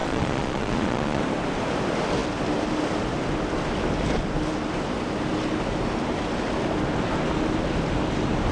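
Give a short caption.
Steady rush of surf and choppy breaking waves, with wind buffeting the microphone.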